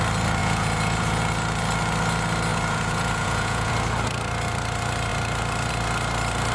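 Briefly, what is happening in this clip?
Log splitter's 6.5 PS OHV single-cylinder petrol engine running steadily to drive the hydraulic pump.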